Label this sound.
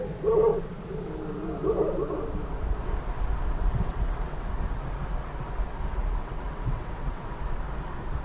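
crickets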